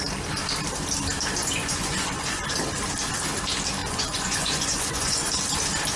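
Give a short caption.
Battered pieces of buffalo fish deep-frying in a saucepan of hot oil.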